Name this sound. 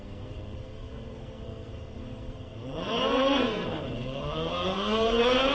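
race car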